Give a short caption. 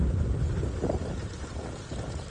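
The two Pratt & Whitney R-1830 radial engines of a PBY Catalina amphibian running at taxi power, a low, uneven propeller rumble.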